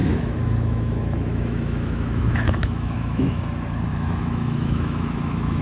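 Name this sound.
pressure washer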